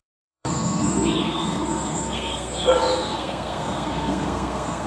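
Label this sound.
birds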